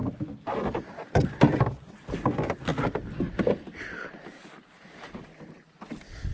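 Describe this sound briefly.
Aluminum canoe being dragged by hand through grass and brush: irregular scraping and knocking of the metal hull over the ground, with vegetation brushing against it.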